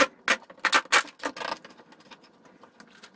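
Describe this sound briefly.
Short bursts of a cordless drill/driver driving screws into wood, with clinks of screws and small metal hardware being handled in between.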